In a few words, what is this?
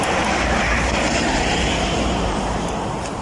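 vehicle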